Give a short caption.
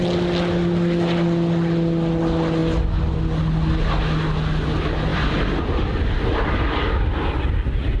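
Embraer EMB-314 Super Tucano's Pratt & Whitney PT6A turboprop at takeoff power, its propeller droning as the aircraft rolls down the runway.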